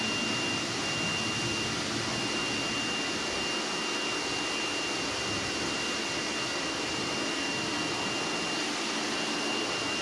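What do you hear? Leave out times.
Kärcher electric pressure washer running steadily, a high steady whine over the hiss of its water jet spraying onto a motorcycle during the rinse.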